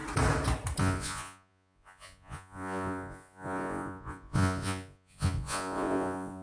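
Aluminium kitchen-cabinet drawers being pulled open and pushed shut by hand. Rumbling slides alternate with several sharp knocks as each drawer reaches its stop.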